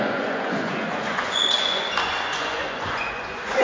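Table tennis balls striking tables and bats in a sports hall: sharp clicks with short, high ringing pings a couple of times in the middle, and a louder knock near the end, over background chatter echoing in the hall.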